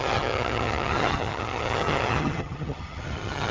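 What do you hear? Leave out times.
Electric freight train passing close by on the Brenner railway, carrying lorry trailers on its wagons.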